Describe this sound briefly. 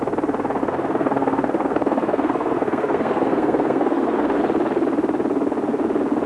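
Westland Sea King HAR3 search-and-rescue helicopter approaching and coming overhead, a steady rush of rotor chop and turbine noise that slowly grows louder.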